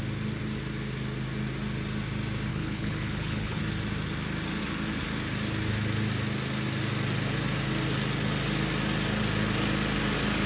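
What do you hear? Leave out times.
John Deere X320 lawn tractor running steadily while mowing.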